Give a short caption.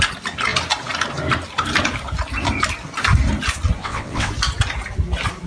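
Pigs grunting in a concrete pen, with many short clicks and knocks throughout and a few louder low thuds.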